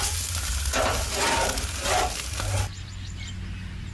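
Meat sizzling over braai coals, a steady hiss that cuts off suddenly about three seconds in, leaving only a quieter low hum.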